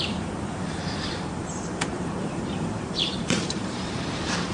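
A football being punted: a single loud, sharp smack about three and a half seconds in, over low outdoor background noise.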